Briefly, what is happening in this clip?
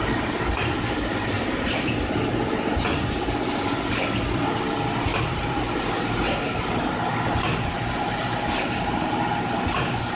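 Vertical form-fill-seal pouch packing machine running.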